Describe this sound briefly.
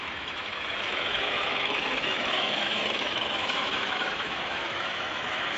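Small electric motors of toy remote-control cars whirring steadily as they drive.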